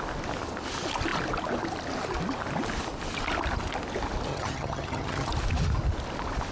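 Double-bladed kayak paddle dipping into calm sea, with water splashing and dripping off the blades at each stroke. A low rumble swells near the end.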